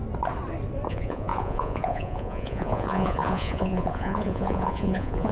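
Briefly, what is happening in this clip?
Pickleball paddles striking a plastic pickleball during rallies: sharp pocks at irregular intervals, some in quick succession, with people talking at times.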